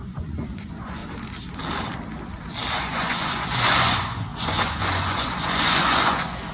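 Orange sponge squeezed and squished in a sink full of dish-soap lather, giving wet squelching and fizzing foam noise. It is soft at first and comes in a few louder squeezes from about three seconds in.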